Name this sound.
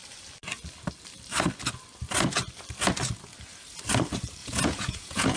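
knife chopping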